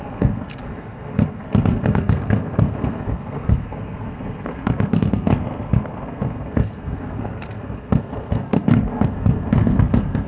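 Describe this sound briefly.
Fireworks display.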